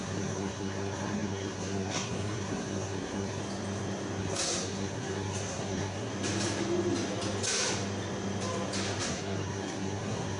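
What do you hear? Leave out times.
Steady electrical machinery hum of a commercial bakery kitchen (refrigerators, ovens and ventilation), with a few short clatters and knocks of metal pans or containers being handled.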